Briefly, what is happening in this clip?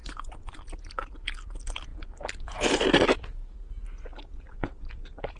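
Close-miked mukbang eating: steady wet chewing and crunchy bites with many small mouth clicks, broken by several louder slurps of glass noodles.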